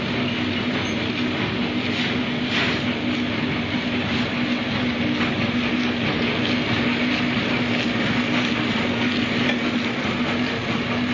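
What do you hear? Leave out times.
Chikki and cake-bar packaging machine running steadily: a continuous mechanical clatter over a low, even hum.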